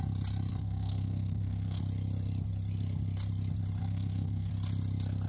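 Sony hi-fi loudspeaker's woofer playing a single deep bass note held steadily at high volume, the cone pumping hard.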